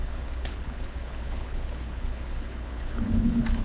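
A few faint, sharp computer-keyboard clicks over a steady low electrical hum and room tone, with a brief low hum about three seconds in.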